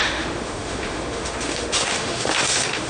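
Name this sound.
room tone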